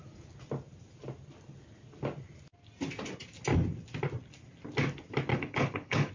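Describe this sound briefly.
Hands pressing and patting bread dough out in a large round metal baking tray.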